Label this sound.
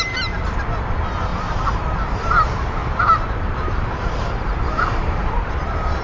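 geese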